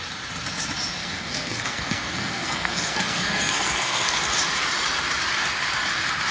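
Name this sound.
model train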